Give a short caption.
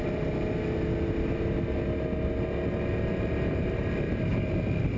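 Suzuki M800's V-twin engine running on the move, its pitch rising and falling again and again as the throttle is rolled on and off, under heavy wind rush on the bike-mounted camera.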